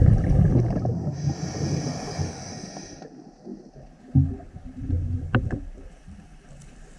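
Scuba diver breathing on a regulator underwater: a loud rumble of exhaled bubbles, overlapped by a steady hiss of inhalation through the regulator that cuts off sharply. A couple of short knocks follow.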